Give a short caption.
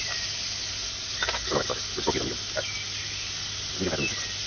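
Chopped food frying in hot oil in a metal pot.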